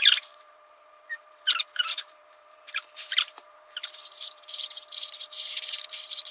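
Spoon scraping and tapping in a mixing bowl of dry baking ingredients (flour, cocoa powder, sugar): a run of short scratchy squeaks, a brief pause, then a steadier scratchy rustle over the last few seconds.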